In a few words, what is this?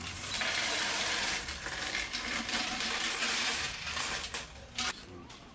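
coins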